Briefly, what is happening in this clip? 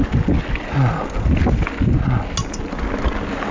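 Mountain bike riding a rough dirt trail, with irregular jolts and rattles from the bike over bumps and wind on the microphone.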